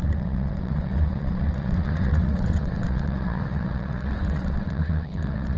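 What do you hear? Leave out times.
Inside a motorway coach at speed: a steady engine drone with a constant low hum, over road rumble from the tyres.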